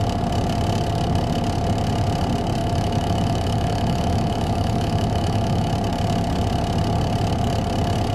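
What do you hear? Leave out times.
Caterpillar C13 ACERT diesel engine of a 2007 MCI D4500CL coach running steadily, heard from inside the passenger cabin: an even low rumble with a constant mid-pitched whine over it, with no change in engine speed.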